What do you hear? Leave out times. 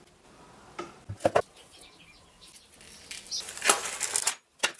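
Workshop work sounds: a Makita cordless drill running in short bursts.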